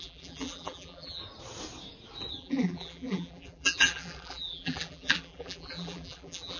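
Mukbang eating sounds: chewing, sharp clicks of chopsticks and forks against plates, and a loud slurp of noodles about four seconds in. Throughout, a small bird chirps over and over in short, high notes that fall in pitch.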